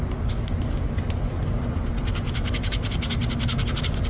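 A metal coin scraping the coating off a lottery scratch-off ticket. There are a few light scrapes at first, then a quick run of rapid, even back-and-forth strokes in the second half.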